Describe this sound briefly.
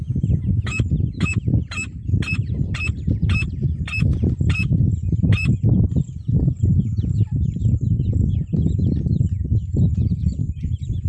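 Female francolin (teetar) calling.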